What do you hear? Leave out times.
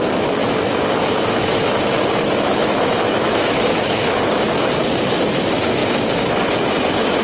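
KTM 620 LC4 single-cylinder four-stroke engine running at a steady cruising speed under way, with wind rushing over the microphone.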